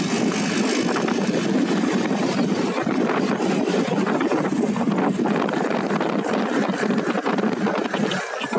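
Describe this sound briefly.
Small motorcycle engine running steadily while riding along a road, with wind rushing over the microphone and tyre noise. The sound dips briefly a few times.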